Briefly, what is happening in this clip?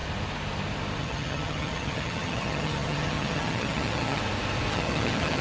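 John Deere 8310R tractor's diesel engine running steadily under load while pulling a cultivator through the soil, growing louder as the tractor approaches.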